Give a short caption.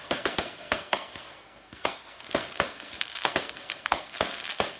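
Fireworks display.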